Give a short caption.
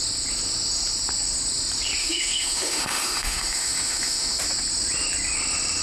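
Steady high-pitched insect chorus of a tropical forest, with a few sharp clicks.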